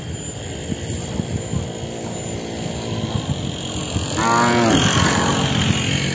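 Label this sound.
cow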